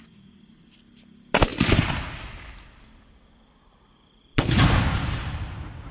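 A 4-inch aerial display shell: a sharp boom as it is fired from the mortar tube, then about three seconds later a second loud bang as the shell bursts overhead. Each bang echoes away over a couple of seconds.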